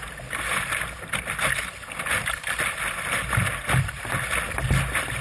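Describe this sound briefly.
Water splashing and slapping against the fiberglass hull of a Sunfish sailing dinghy under way through choppy water, in quick uneven slaps over a continuous wash, with a gusty low rumble underneath.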